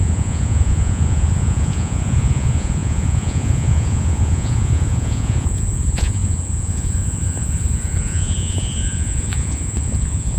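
Insects buzzing steadily in one high, unbroken band, over a low rumble.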